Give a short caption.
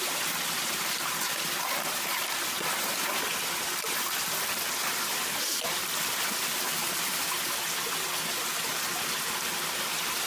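Water swishing and splashing in a plastic gold pan as it is swirled and dipped in a creek to wash off gravel.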